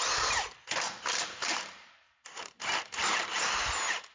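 Cordless power ratchet on a long extension spinning out exhaust flange bolts that come free easily. Its motor whine rises and falls in pitch, between short ratcheting bursts, with a brief pause a little over two seconds in.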